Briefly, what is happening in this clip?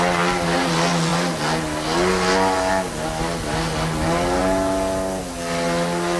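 Twin-cylinder two-stroke gasoline engine of a large RC aerobatic plane (DLE-111 with a KS muffler) running in flight.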